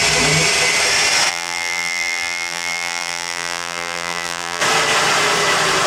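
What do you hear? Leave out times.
Super 8 film-processing machine running steadily at its marked optimum speed.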